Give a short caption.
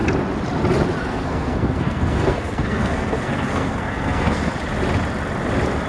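Yanmar Tobiuo 32 fishing boat under way, its engine running steadily as it heads out, with water along the hull and wind buffeting the microphone.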